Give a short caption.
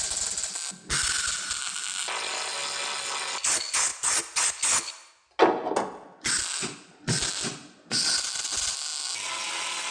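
MIG welder crackling against car floor sheet metal, starting and stopping in a series of bursts.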